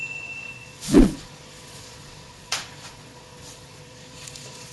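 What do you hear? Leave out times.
Kitchen knife chopping chives on a wooden cutting board.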